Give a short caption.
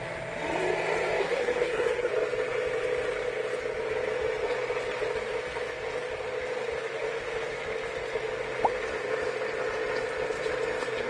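Countertop blender motor running, pureeing a thick cream-and-mayonnaise sauce.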